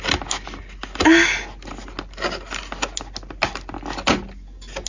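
Small rustles and plastic clicks from a fashion doll and its packaging being handled, with a louder rustle about a second in and one sharp click about four seconds in.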